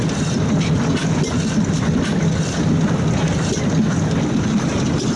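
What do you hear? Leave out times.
Early-1900s Van Eecke-Gheysens 'La Fourmi' stationary gas engine running steadily, with a continuous mechanical clatter from its moving parts.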